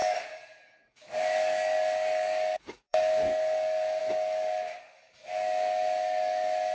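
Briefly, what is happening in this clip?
Handheld electric pressure-washer spray gun jetting water onto a split air conditioner's coils: a steady high motor whine with the hiss of the spray.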